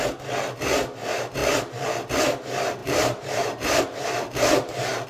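Brass-backed joinery hand saw crosscutting a small board, a steady rasp about three strokes a second as the teeth ride in a scored knife line.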